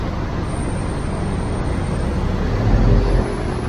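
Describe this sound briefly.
Car driving slowly, heard from inside the cabin: a steady low engine and tyre rumble.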